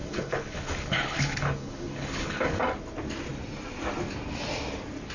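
A few scattered knocks and clicks of kitchen things being handled on a wooden cutting board and table, the loudest a quick pair about three seconds in.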